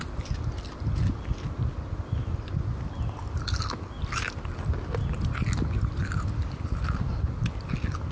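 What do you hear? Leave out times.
A small dog eating pieces of bacon sandwich close to the microphone, with repeated bites, chewing and jaw clicks throughout and a low rumble underneath.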